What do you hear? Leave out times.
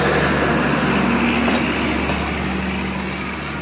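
LHB passenger coaches rolling past with wheels clicking over rail joints.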